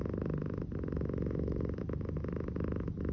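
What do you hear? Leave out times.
A long-haired, flat-faced cat purring steadily close to the microphone.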